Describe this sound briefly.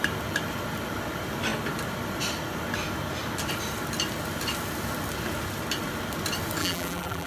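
Egg frying in a nonstick pan with a steady sizzle, while a metal slotted spatula stirs and scrapes it with irregular clicks.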